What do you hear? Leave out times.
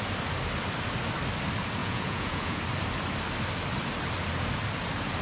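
River water pouring over a low concrete weir and churning down over rocks below: a steady rush with no change in level.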